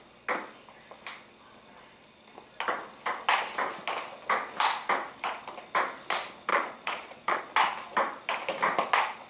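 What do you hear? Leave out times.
Table tennis rallies.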